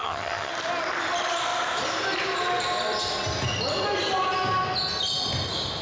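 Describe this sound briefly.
Basketball dribbled and bouncing on a hardwood gym floor during live play, amid voices of players and spectators in a large echoing gym.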